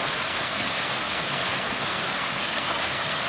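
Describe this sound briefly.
A cascading waterfall, water pouring steadily down a series of rock ledges in an even rushing noise.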